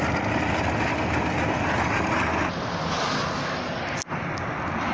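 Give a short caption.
Bobcat S650 skid-steer loader running hard with its cold planer drum grinding asphalt off the road surface: a loud, steady mechanical din.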